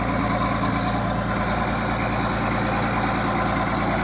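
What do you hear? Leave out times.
Crawler bulldozer's diesel engine running steadily and loudly as the machine pushes soil with its blade.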